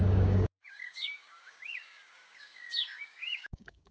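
A bird singing: a short phrase of chirps and a quick rising whistle, given twice about two seconds apart over a quiet background that starts and stops abruptly.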